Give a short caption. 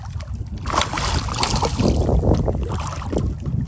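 Wind buffeting the microphone over water, with splashing as a hooked sheepshead thrashes at the surface beside the boat.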